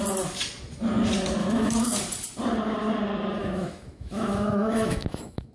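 Dogs growling in a tug-of-war over a rope toy, in stretches of about a second each with short breaks between them. Two sharp clicks come near the end.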